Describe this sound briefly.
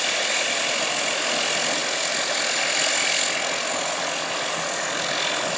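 Embraer EMB 120 Brasilia's twin Pratt & Whitney Canada PW118 turboprops running at taxi power: a steady propeller drone with a high turbine whine.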